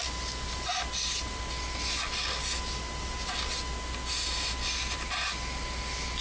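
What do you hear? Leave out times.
Felt-tip pen drawing on paper.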